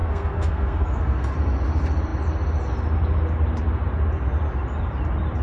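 Steady low background rumble, with a few light plastic clicks from a small plastic mouse trap being turned in the hands and faint high chirps.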